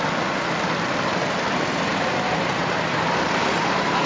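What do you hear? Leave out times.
Go-kart engines running as karts lap the circuit.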